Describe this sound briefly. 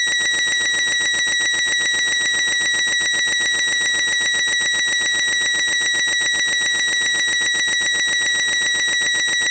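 A boy's high-pitched squeal, stretched into a single unbroken tone that holds one steady pitch with overtones and never changes in pitch or loudness.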